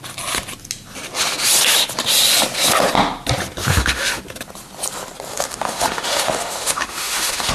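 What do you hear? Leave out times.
Cardboard retail box and its packaging being handled and opened by hand: an irregular run of rustles, scrapes, crinkles and sharp taps as the box, inner tray and paper inserts are moved about.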